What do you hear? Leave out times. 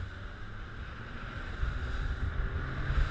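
Rigid inflatable rescue boat under way at speed: its engine drones steadily under wind buffeting the head-mounted camera and water rushing and slapping along the hull.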